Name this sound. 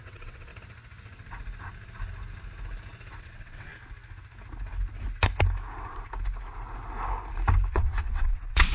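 ATV engine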